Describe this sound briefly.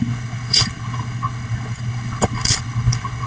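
Dimple-lock pick working inside a Mul-T-Lock Jr. cylinder.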